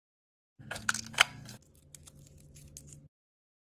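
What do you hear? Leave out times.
A tiny plastic toy accessory handled in the fingers, with a few clicks and one sharp snap.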